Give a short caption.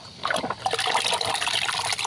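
Watery buffalo feed being poured and scooped between a plastic bucket and a metal basin, splashing in three bursts.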